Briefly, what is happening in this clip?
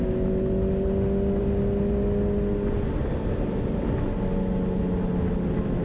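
Sportbike engine running at a steady cruise under heavy wind rush.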